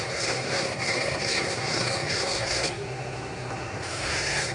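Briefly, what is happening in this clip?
Handheld rotary tool with a small sanding drum sanding a Manchurian walnut figurine. A steady motor hum sits under a rasping scrub that swells and eases as the drum is pressed on and moved over the wood.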